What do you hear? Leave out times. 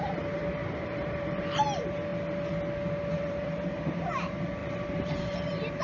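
Electric inflation blower of a bounce house running with a steady, even hum. A young child's short, high vocal sounds come in a few times over it.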